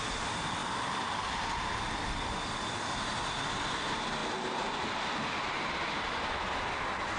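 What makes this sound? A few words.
tram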